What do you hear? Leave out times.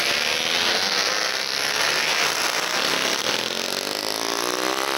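A field of vintage racing motorcycles accelerating away from a standing start, many engines revving together with pitches rising as they pull away. The sound eases slightly as they draw off.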